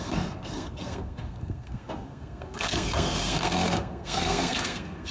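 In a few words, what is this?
cordless drill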